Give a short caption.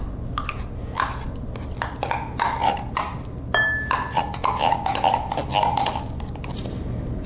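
A metal spoon scraping and clinking inside a small tin can and against a ceramic bowl as thick tomato paste is scooped out, in a run of irregular clicks and scrapes.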